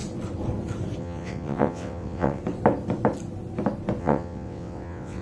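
Close-miked eating by hand: a run of short wet clicks and smacks from chewing and handling food, about nine of them, most between about two and four and a half seconds in, over a steady low hum.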